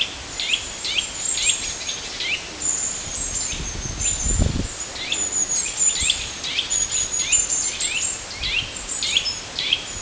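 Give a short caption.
Forest birds singing and calling: a continuous stream of short, high, quick notes from several birds.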